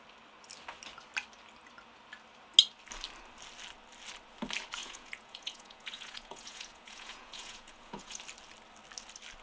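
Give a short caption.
Close-miked eating of jjajang (black bean sauce) food: chewing and mixing.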